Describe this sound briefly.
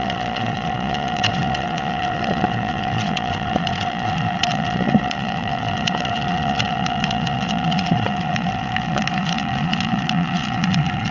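Underwater ambience picked up by a submerged action camera: a steady hum under a dense crackle of sharp clicks.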